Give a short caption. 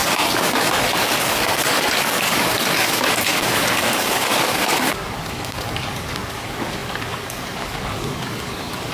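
Steady rain falling, with many sharp drips and taps of individual drops.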